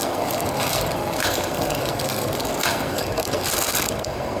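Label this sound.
packaging machine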